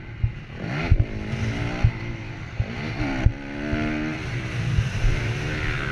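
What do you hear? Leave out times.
Honda CRF250R's single-cylinder four-stroke engine under race load, repeatedly revving up and dropping back as it is ridden hard around a motocross track, heard from a helmet-mounted camera. Sharp knocks and thumps come through over the bumps.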